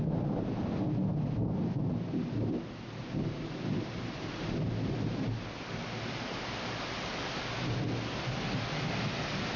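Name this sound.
thunderstorm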